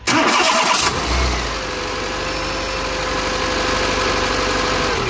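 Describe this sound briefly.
A few faint clicks.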